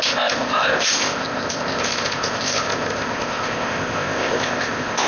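A few light metallic clinks of brass shell casings being handled, then a sudden loud burst of noise about half a second long near the end.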